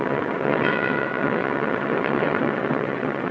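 Street traffic of early motor cars, a steady noisy rumble under the hiss of an old film soundtrack, with a short pitched tone sounding about half a second in.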